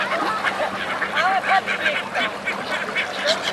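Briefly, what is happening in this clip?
A flock of waterbirds, gulls and ducks, calling over and over in many short overlapping cries, with splashing from the birds on the water.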